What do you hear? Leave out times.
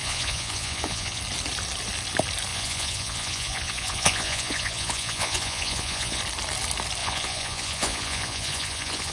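Spiders frying in hot oil in a wok over a wood fire.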